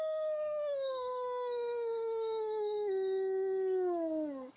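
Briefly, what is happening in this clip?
A wolf howling.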